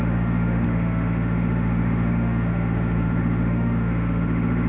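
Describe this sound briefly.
John Deere 2640 tractor's diesel engine running steadily under load while pulling a three-bottom plow.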